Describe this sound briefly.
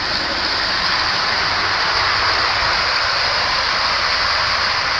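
Hornby OO gauge model train, a blue streamlined A4 locomotive with coaches, running along the track: a steady hiss of wheels and motor that grows louder as it approaches, holds loud.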